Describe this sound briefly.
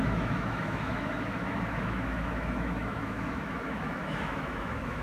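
Steady low hum and faint hiss of room background noise, with no distinct event.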